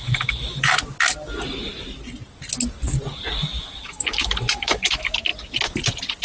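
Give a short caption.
Typing on a computer keyboard.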